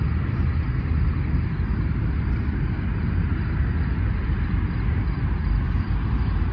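Steady outdoor background noise, a low rumble under a soft hiss, even throughout with no distinct events.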